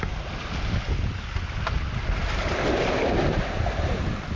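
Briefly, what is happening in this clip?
Wind buffeting the microphone over the sea, with waves washing around the bamboo posts of the platform.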